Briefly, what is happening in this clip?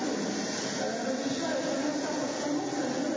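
Voices talking over the steady hum and hiss of a machine milking unit running on a cow.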